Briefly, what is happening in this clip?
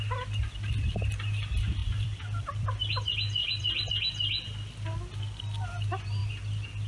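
Chickens clucking in a hen run.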